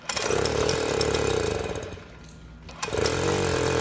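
Jawa Babetta moped's small two-stroke single-cylinder engine running with the choke off: it runs for about two seconds, drops away, then picks up again about three seconds in and keeps running steadily.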